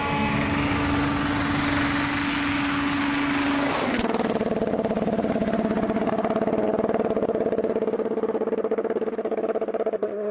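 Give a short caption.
Rally car engine held flat out at constant high revs.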